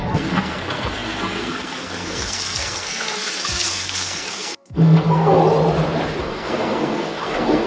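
Shallow water trickling and running over rocks in a steady wash. A little past halfway it cuts out for a moment, then resumes with a steady low hum under it.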